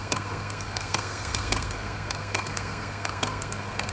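Quick, irregular clicking of computer keys and buttons, about three to four clicks a second, as numbers are entered into a calculator, over a steady low hum.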